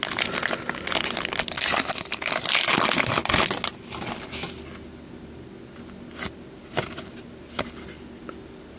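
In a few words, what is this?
card wrapper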